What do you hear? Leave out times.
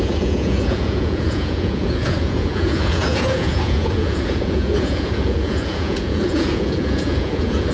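Freight train of coal hopper cars rolling past close by: a steady rumble of steel wheels on rail, with a running clickety-clack over rail joints.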